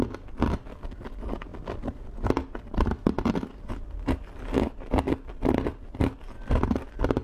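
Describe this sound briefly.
A person biting and chewing hard ice blocks close to the microphone, with dense, sharp cracking crunches.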